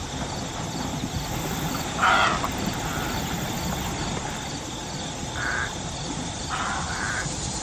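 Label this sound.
egret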